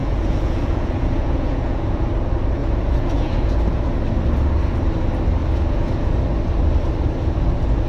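Scania N280UD double-decker bus's five-cylinder diesel engine idling steadily at a stop, heard from inside the lower deck by the front doors. A few faint high ticks come about three seconds in.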